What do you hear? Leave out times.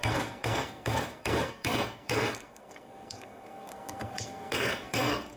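Hammer striking a rivet-setting tool on a copper rivet on a steel bench block.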